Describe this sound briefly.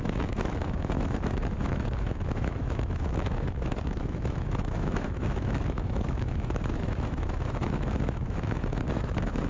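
Motorcycle cruising steadily at road speed, heard as a loud, constant low rumble of wind buffeting the camera's microphone with the engine's drone underneath.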